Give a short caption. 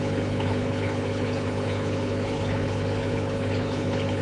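Steady low hum of the aquarium's air pump, with faint bubbling water from the air-driven sponge filter.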